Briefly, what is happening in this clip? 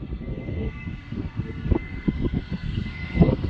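Wind buffeting the microphone in gusts, a low rumbling noise that swells and drops, with a faint steady high tone underneath.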